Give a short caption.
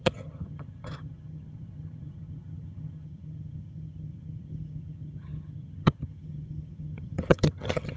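Knocks and scrapes of a phone camera being handled.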